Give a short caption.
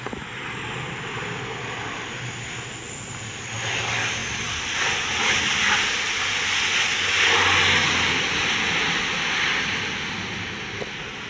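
Dash 8-400 turboprop airliner rolling along the runway after touchdown.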